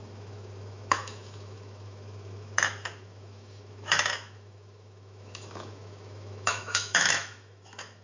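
Green chillies, then garlic cloves, dropped into an empty stainless steel mixer-grinder jar: a handful of short, quiet clatters against the metal, over a faint steady hum.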